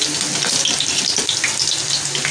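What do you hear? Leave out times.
Coated chicken pieces deep-frying in hot oil: a steady sizzle with frequent crackling pops.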